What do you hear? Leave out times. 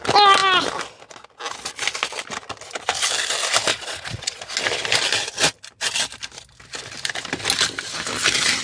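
Toy packaging being torn and crinkled open by hand: cardboard and plastic pulled apart, with steady rustling and many sharp clicks and snaps.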